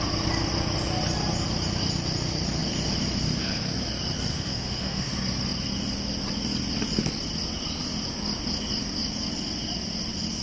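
Steady high-pitched chirring of an insect chorus, unbroken throughout.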